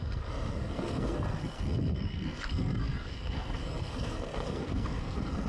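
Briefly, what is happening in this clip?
Wind buffeting the microphone over the rumble and rattle of a mountain bike rolling over rough ground, with a couple of sharp clicks.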